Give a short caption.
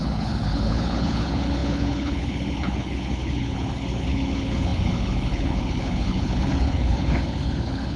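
Diesel engines of a Kobelco crawler excavator and a JCB backhoe loader running steadily while they dig and push earth.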